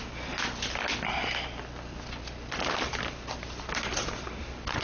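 Plastic packaging rustling and crinkling, with light knocks as things are picked up and handled, in short irregular bursts; the loudest rustle comes about three seconds in.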